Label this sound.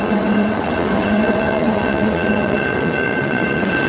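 freight train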